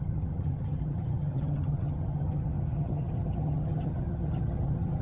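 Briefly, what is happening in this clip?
Scania Irizar Intercentury 10.32 bus driving along, heard from inside the passenger cabin: a steady low engine and road rumble.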